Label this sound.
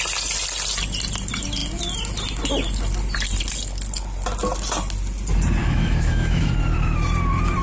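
frying oil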